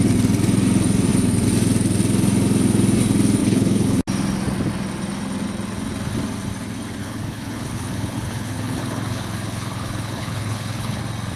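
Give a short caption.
Small single-cylinder engine of a two-stage snowblower running steadily.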